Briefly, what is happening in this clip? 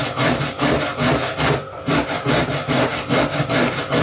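Beetroot being grated on the coarse side of a metal box grater: a steady run of quick scraping strokes, broken by a few short pauses.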